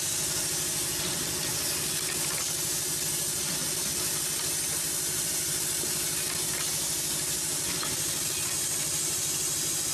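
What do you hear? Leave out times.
Automatic screw-driving machine running: a steady mechanical hum and hiss, with occasional short clicks as the indexing table and pneumatic units move.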